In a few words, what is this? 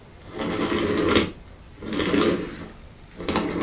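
gear motor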